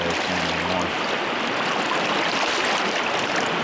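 Steady rush of a rocky trout stream, the water running over rocks and riffles.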